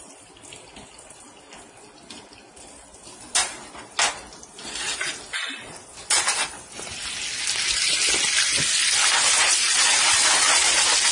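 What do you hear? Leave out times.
Catfish fillets frying in a hot buttered pan. A few sharp clicks come first.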